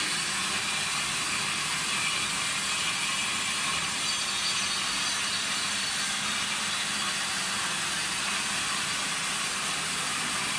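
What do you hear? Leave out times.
Single-phase 250 floor grinder running steadily as its grinding head works over a concrete floor: a continuous, unchanging grinding noise that is strongest in the high range.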